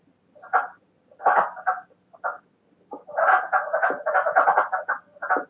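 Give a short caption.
Male wood frogs giving their breeding call.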